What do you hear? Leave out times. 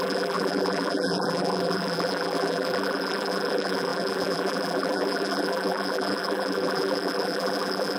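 Small boat motor running steadily with a constant buzzing whine and a high steady tone; it sounds like a fly.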